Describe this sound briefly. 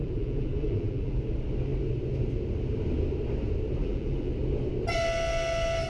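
Alstom Coradia LINT 41 diesel railcar heard from the cab, running with a steady low rumble of engine and wheels on rail.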